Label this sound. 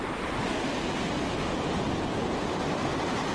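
surf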